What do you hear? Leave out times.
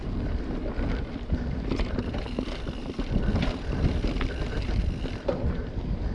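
Mountain bike riding over a root-covered dirt trail: steady rolling noise with frequent knocks and rattles as the wheels hit roots.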